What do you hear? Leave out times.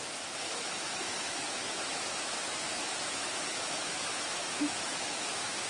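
Waterfall pouring into a rock pool: a steady, even rushing of water.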